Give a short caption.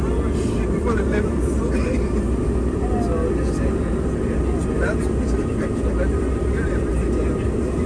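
Steady, loud cabin noise of an airliner in flight, a constant deep rumble of engines and rushing air, with indistinct passenger voices in the background.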